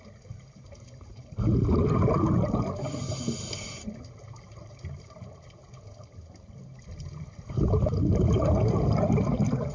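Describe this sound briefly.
Scuba diver breathing underwater through a regulator.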